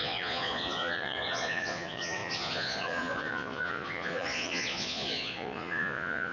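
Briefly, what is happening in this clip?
Many caged songbirds singing at once, a dense, unbroken tangle of overlapping whistles, trills and chirps, with a white-rumped shama among the singers.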